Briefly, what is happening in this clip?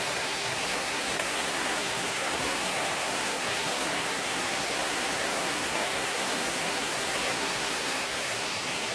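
Water pouring over a waterfall spillway: a steady, loud, unbroken rush of falling water.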